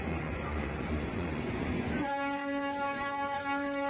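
A steady rushing roar from the electric locomotive standing at the platform, then about halfway through the WAP-7's horn starts and is held as one long, steady note.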